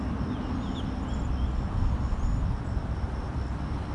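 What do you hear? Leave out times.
Wind rumbling on the microphone beside a pond, with birds chirping now and then and a steady pulsing insect trill in the background.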